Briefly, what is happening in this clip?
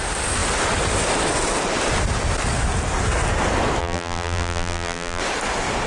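Wind buffeting the microphone over a steady wash of Lake Michigan surf.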